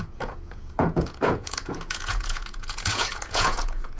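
A foil trading-card pack being torn open, its wrapper crinkling. There are a couple of sharp snaps of the foil about a second in, then a louder stretch of tearing and crinkling near the end.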